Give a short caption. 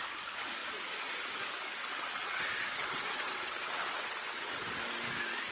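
Steady, high-pitched hiss that does not change.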